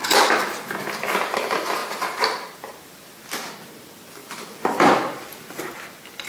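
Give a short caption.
Packaging being handled by hand: irregular rustling of plastic wrap and cardboard box parts, with a few sharper clicks and knocks.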